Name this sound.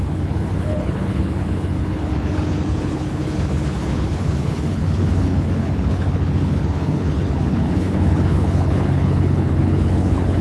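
boat engine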